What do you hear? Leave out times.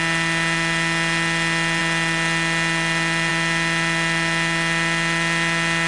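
Large RC helicopter's motor and main rotor, heard from on board at the nose, running with a steady drone that holds one pitch throughout.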